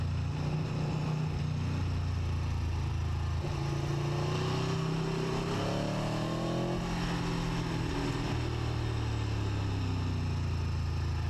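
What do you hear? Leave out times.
Aprilia Tuono V4 1100 RR's 65-degree V4 engine heard from the rider's seat, its pitch climbing and falling repeatedly as the bike accelerates, shifts gear and rolls off through bends. Wind rush runs under the engine note.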